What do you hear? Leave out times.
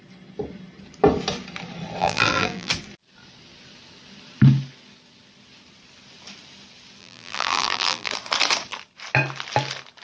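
Baking parchment crinkling and rustling in bursts as an omelette cooked on it is handled and turned out of a frying pan onto a plate.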